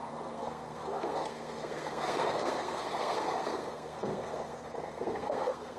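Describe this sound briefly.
A small motor hums steadily at a low pitch.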